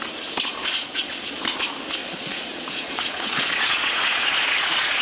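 Tennis rally on a clay court: sharp racket hits and ball bounces every half second or so, then crowd applause rising about three seconds in and carrying on.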